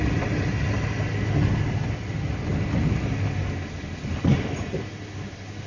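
Low, steady rumble of a Chevrolet Silverado pickup rolling slowly along a gravel dirt road, heard from inside the cab and growing gradually quieter. A single sharp knock comes about four and a half seconds in.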